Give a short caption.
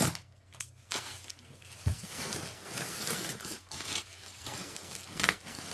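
Packaging being opened by hand: irregular tearing and crinkling of wrapping material.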